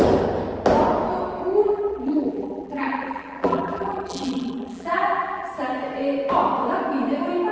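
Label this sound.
voice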